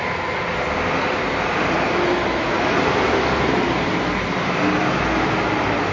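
Steady road traffic noise: a continuous rumble and hiss with faint engine tones.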